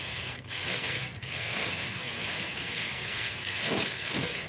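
Aerosol spray paint can hissing as it sprays paint, in long bursts with brief breaks about a second and a half apart early on, then a short break near the end before it continues more quietly.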